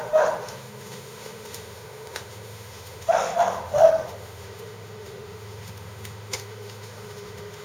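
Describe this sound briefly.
A dog barking in short bouts.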